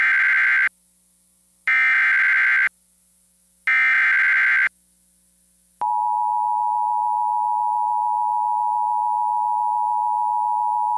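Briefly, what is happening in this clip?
Emergency Alert System broadcast signal.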